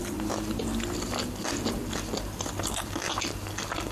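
Close-miked mouth chewing a bite of sushi roll: irregular crunches and wet mouth clicks.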